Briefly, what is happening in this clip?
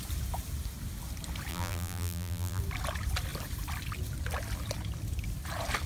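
Shallow paddy water sloshing and trickling, with irregular bouts of splashing and rustling among the rice plants as people move at the water's edge, over a steady low rumble.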